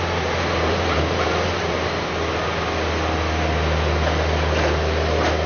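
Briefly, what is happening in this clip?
Highway HHF truck-mounted pressure digger at work, its engine and hydraulic drive running steadily while the drill stem turns in the ground.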